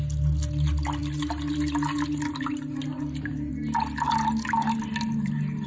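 Water pouring and splashing into a saucepan of sugar, with a steady low hum underneath.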